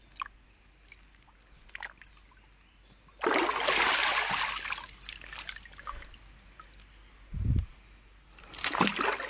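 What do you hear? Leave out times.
Shallow stream water sloshing and splashing in irregular bursts as someone wades through it, with quiet gaps between.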